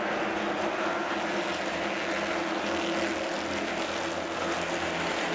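The V8 engines of a pack of late model stock cars racing around a short oval together, a loud, steady drone of many engines at once.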